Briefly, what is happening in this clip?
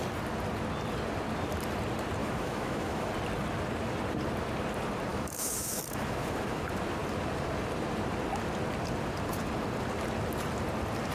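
Steady rush of spillway water running over the rocks.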